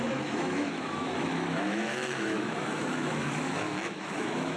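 Monster truck's supercharged V8 engine revving up and down hard, its pitch rising and falling several times as it drives.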